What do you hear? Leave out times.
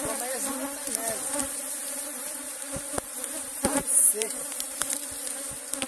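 Honeybee colony buzzing at an opened wooden box hive: a steady, many-bee drone, with scattered knocks as the hive lid and frames are handled.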